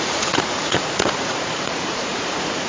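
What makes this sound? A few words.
clicks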